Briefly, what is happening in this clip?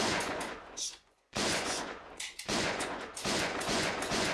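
Rapid gunfire from a handgun.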